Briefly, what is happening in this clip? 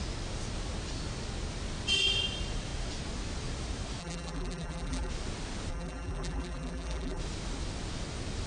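Steady hiss and room noise from an open microphone.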